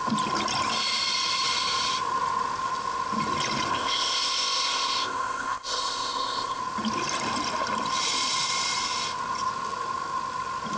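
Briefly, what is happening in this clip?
Scuba diver breathing through a regulator underwater.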